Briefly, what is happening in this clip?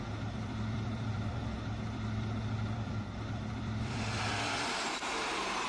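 Heavy truck sound: a diesel engine idling steadily.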